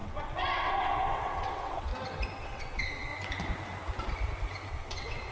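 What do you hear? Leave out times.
Badminton rally: sharp racket hits on the shuttlecock, court shoes squeaking and feet thudding on the court mat.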